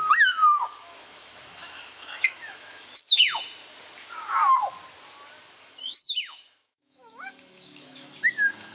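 African grey parrot whistling: a run of loud separate calls, most of them sweeping sharply down in pitch.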